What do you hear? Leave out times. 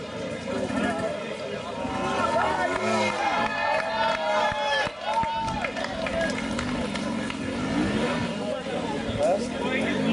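Enduro motorcycle engine revving in bursts on a steep climb, under spectators' chatter and shouting.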